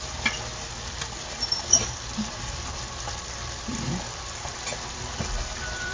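Ground beef, pepper and onion mixture sizzling faintly in a frying pan on the stove, with a few light clicks as cooked rice is spooned onto it.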